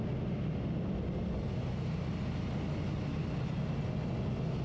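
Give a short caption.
Suzuki V-Strom 650's V-twin engine running steadily under way, with wind rushing over the bike.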